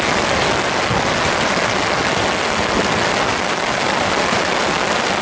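Strong wind rushing through reeds and over the microphone: a loud, steady, dense rushing hiss.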